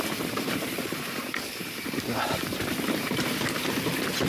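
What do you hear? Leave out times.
YT Jeffsy 27 mountain bike rolling fast downhill over leaves, roots and rocks.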